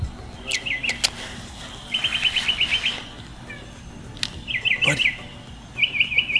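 A songbird singing: short runs of quick, falling chirps, about five runs with brief pauses between. A few sharp clicks fall between the runs.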